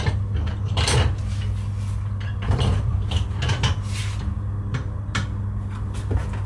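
Scattered light metallic clinks and knocks of a rear paddock stand being positioned under a sport motorcycle's rear wheel, over a low steady hum.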